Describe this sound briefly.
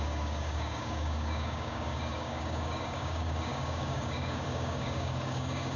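Diesel locomotive engine running at a standstill: a steady low drone with a throbbing beat.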